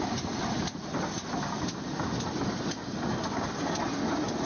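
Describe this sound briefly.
GWR Modified Hall class 4-6-0 steam locomotive 6960 Raveningham Hall approaching and passing close by with a steam hiss, growing steadily louder. Its coaches follow, clattering over the rail joints.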